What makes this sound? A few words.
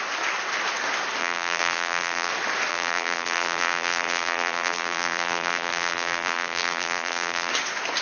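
applause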